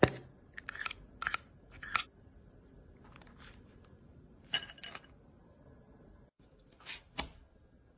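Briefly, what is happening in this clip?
Irregular crisp crunches, cracks and taps from food being handled and cut with a knife, with short quiet gaps between them.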